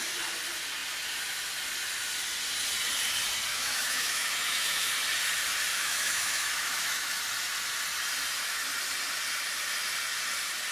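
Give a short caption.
Steam locomotive Gr625 hissing steadily as it vents steam at a standstill.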